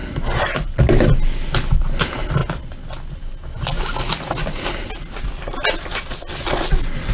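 Plastic shrink wrap being torn open and peeled off a sealed trading-card hobby box, with irregular crinkling and rustling. A louder bump comes about a second in.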